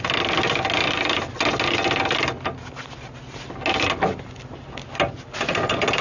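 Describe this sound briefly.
Retract-A-Strap self-recoiling flatbed winch reeling in its strap.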